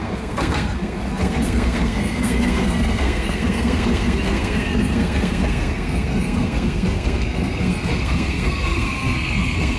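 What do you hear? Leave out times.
Keisei 3000 series electric train pulling away, its traction-motor whine rising in pitch over a rumble of wheels on rail.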